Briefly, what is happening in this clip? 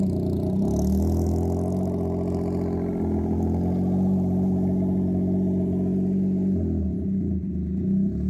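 Can-Am Ryker Rally's three-cylinder engine running through an aftermarket exhaust, loud throughout.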